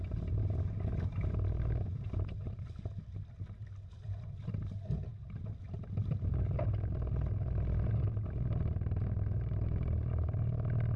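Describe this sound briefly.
Wind buffeting the microphone as a steady low rumble, with water rushing and splashing along the hulls of a Prindle 16 catamaran under sail.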